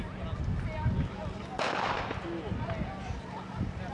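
A single starter's pistol shot about two seconds in, the signal that starts a 300 m hurdles heat. Voices and crowd chatter run around it.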